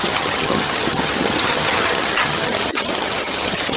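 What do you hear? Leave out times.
Heavy wind-driven rain pouring down and splashing on the ground during a severe thunderstorm microburst, a dense steady hiss that swells slightly at times.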